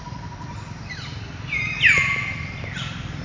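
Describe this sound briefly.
A bird calling over and over.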